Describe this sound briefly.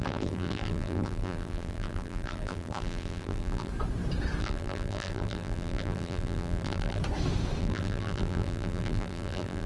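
Scattered small clicks and taps of a screwdriver and plastic parts being handled while wires are fastened into a temperature controller's screw terminals.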